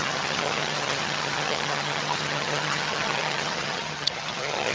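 Shallow rocky stream rushing over stones in a steady wash of water noise.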